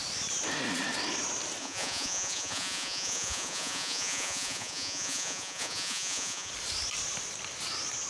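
A repeating high-pitched animal call, each one rising and then falling, about five every four seconds. A few sharp clicks fall among the calls.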